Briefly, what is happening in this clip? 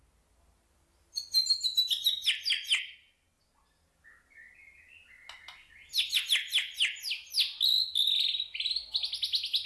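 White-rumped shama (murai batu) singing loud phrases of fast, rattling notes, about five phrases in all with short pauses between them.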